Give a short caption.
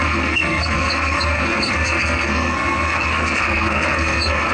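Off-road race car's engine running steadily under load, heard from inside the open cockpit.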